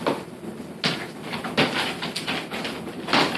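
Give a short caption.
Nunchucks being swung and caught by hand: irregular sharp knocks and clacks from the sticks and their chain, some louder than others.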